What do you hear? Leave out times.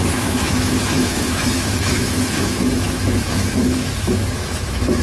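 Potatoes, onions and tomatoes sizzling in hot oil in a pan as a spatula stirs them, with a few short scrapes of the spatula against the pan. A tablespoon or two of water has been added to keep the masala from burning.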